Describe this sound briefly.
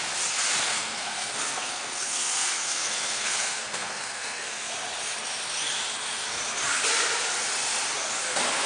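Radio-controlled cars running on an indoor dirt track: a steady hissing, whirring noise that swells and falls back in surges several times.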